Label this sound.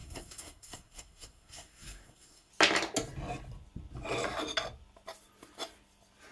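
power tool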